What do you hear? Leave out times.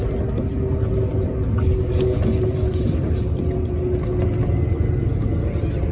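Electric deep-drop reel winding in line under the load of a hooked fish: a faint motor whine that slowly sags in pitch, over a steady low rumble.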